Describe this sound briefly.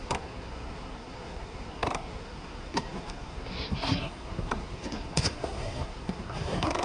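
Roe deer buck licking salt off tree bark.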